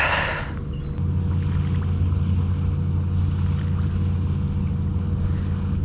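Low steady hum of a boat engine running, growing stronger about a second in, with a brief rush of noise at the very start.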